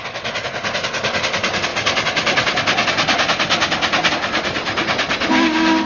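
Southern Pacific 4449, an oil-fired 4-8-4 steam locomotive, working at speed: rapid, even exhaust chuffs, about eight a second, growing louder. About five and a half seconds in its steam whistle starts sounding a steady chord.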